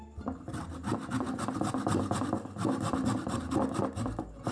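A block of frozen beef grated by hand on a stainless-steel cheese grater in a plastic bowl: rapid, repeated scraping strokes, one after another.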